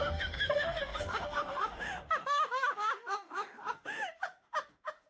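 A person giggling and snickering in quick short bursts that thin out and fade near the end, over a low hum that stops about two seconds in.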